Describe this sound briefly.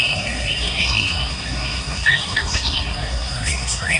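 Many birds chirping and calling.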